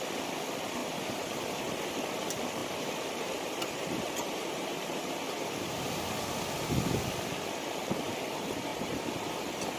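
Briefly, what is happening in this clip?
Steady rushing background noise, with a few scattered light knocks and clunks of parts and tools being handled during engine work.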